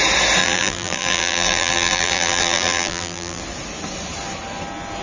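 Industrial overlock machine sewing in two bursts with a loud hiss. It pauses briefly about half a second in and stops about two and a half seconds in, leaving a lower steady machine hum.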